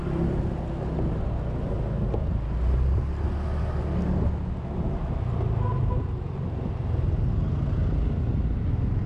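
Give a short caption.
Automatic scooter running while being ridden, its engine drone mixed with steady wind and road rumble on the action camera's microphone.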